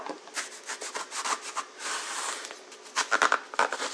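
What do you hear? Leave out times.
Wide-bladed kitchen knife cutting eggplant on a wooden cutting board: irregular knocks of the blade on the board, with scraping and handling in between.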